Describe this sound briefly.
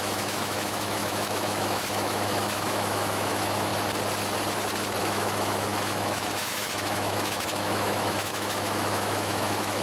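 Gyroplane in cruising flight: its engine and pusher propeller keep up a steady drone under a constant rushing noise of air.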